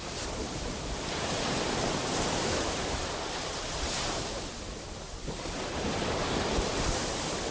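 Surf washing onto the beach, with wind buffeting the microphone. The wash rises and falls in two long swells, with a lull about five and a half seconds in.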